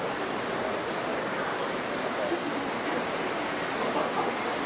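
Steady hubbub of a crowd in a large hall, with indistinct voices blending into an even wash of noise.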